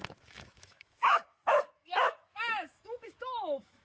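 Young dog barking about six times in quick succession, starting about a second in; the first barks are short and sharp, the last ones longer and falling in pitch.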